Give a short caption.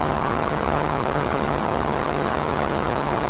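Steady rushing noise, like surf or wind, with no distinct events.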